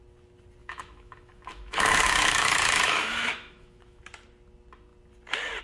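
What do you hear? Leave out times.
Cordless impact wrench hammering bolts loose on a Farmall Super M engine block.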